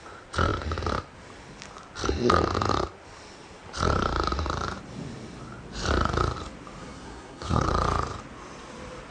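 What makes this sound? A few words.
snoring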